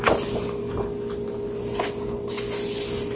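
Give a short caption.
Pages of a thick hardcover photo book being turned and handled: irregular soft paper rustles and taps, over a faint steady hum.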